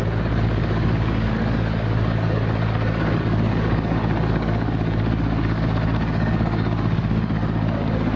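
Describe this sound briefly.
Mil Mi-17 helicopter's twin turboshaft engines and rotors running on the ground: a steady, loud drone with a deep hum and turbine noise, unchanging throughout.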